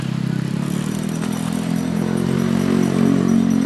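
An engine running steadily, its pitch rising slightly about a second in.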